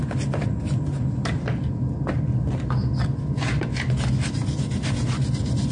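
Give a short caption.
A brush scrubbing the oily casing of a Suzuki RC100 motorcycle engine, wet with a detergent-and-petrol wash, in quick, irregular scratchy strokes.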